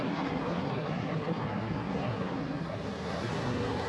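Small boat motoring slowly: a steady low motor hum under water wash and wind on the microphone.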